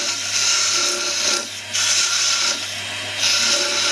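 Wood lathe running with a steady hum while a freshly sharpened chisel cuts the base of a spinning wooden tulip. The cutting comes as a scraping hiss in three passes of about a second each, with short breaks between them.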